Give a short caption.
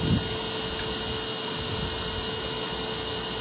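Steady electrical hum and hiss of a camcorder's own recording noise.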